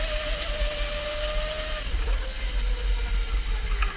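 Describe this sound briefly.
Electric go-kart motor whining under a constant low rumble.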